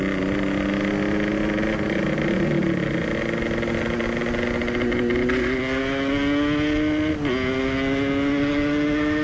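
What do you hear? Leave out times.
Yamaha RX King two-stroke single-cylinder motorcycle engine running hard at speed, with wind rush.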